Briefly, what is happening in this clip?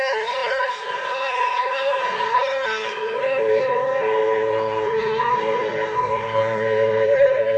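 Federal Signal Thunderbolt 1000T 4/5-port rotating outdoor warning siren sounding its steady full-alert tone, a sustained two-tone chord held at full pitch. Its loudness swells and dips gently as the horn turns.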